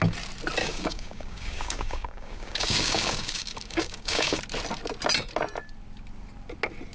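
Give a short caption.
Rummaging in a truck camper's exterior storage compartment: hatch door and stored items knocking, clicking and rustling.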